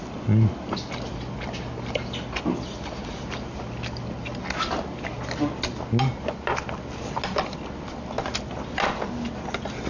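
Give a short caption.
A man chewing and eating with metal chopsticks, with small clicks of the chopsticks against a plate and scattered soft mouth sounds.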